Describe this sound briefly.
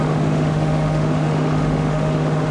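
Fishing boat's engine running steadily under way, a constant hum over the wash of water.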